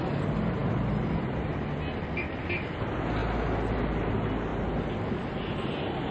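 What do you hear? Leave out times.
Street traffic: cars and motorbikes passing, with horns tooting now and then.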